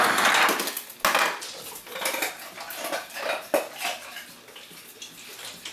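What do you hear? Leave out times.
Refrigerator door ice dispenser letting out ice cubes, worked by a Great Dane pushing the lever with its muzzle.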